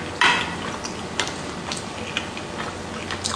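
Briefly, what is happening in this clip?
Close-miked chewing of a mouthful of rice and curry, with small wet mouth clicks, and a few sharp taps as a wooden spoon scoops across the plate.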